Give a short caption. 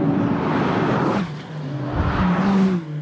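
Track-driven sports cars passing one after another at high speed under hard throttle, each engine swelling and fading as it goes by, some with a clear drop in pitch as they pass.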